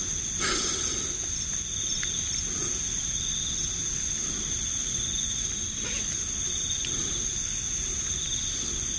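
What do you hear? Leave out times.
Night insects trilling steadily at several high pitches, with a few brief clicks and scattered low thumps of movement in the undergrowth.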